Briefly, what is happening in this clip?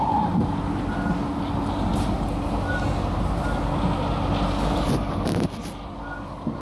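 Inside a Kawasaki–CRRC Sifang C151B metro train car running between stations: a steady rumble of wheels on rail with scattered clicks and a held whine.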